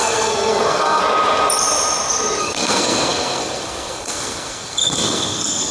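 Badminton racket strings cracking against a shuttlecock twice, about three seconds and five seconds in, each hit echoing in a large hall, with short high squeaks from court shoes on the floor between them.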